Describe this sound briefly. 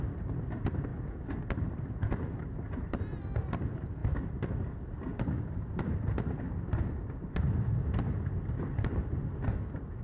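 Aerial fireworks going off.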